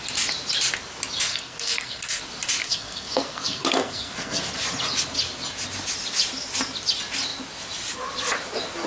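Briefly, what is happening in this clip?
A cloth rubbing over a record player's platter and case and a speaker grille in quick, irregular wiping strokes.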